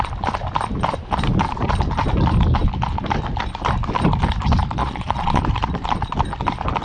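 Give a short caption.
Horses' hooves clip-clopping in a quick, steady rhythm on a wet tarmac road.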